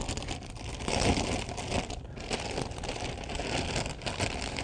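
Thin plastic bag crinkling and rustling as it is handled, with a louder rustle about a second in.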